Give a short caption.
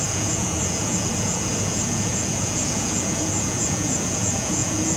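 Crickets trilling steadily and high-pitched.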